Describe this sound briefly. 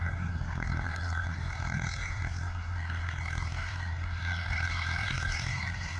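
Eicher 333 tractor's 35 hp diesel engine running steadily under load while pulling an 11-tine cultivator through the soil, a low, even hum.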